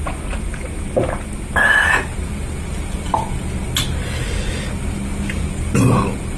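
Close-miked mukbang eating sounds: a sip from a plastic cup, then chewing and small mouth clicks, with a louder noisy burst about one and a half seconds in and the loudest one a little after five and a half seconds in.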